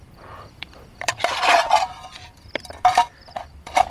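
Eating from a metal camping bowl: a spoon clicks and scrapes against the bowl, a breath is blown on a hot spoonful, and there are short chewing and mouth sounds.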